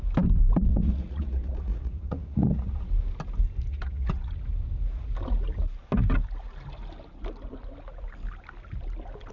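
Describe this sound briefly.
Canoe being paddled: paddle strokes in the water, with scattered hollow knocks against the hull, over a steady low rumble.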